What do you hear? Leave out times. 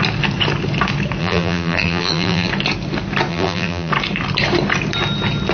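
Close-miked chewing of a bite of bakso meatball: a dense run of short wet mouth clicks and smacks, over a steady low hum.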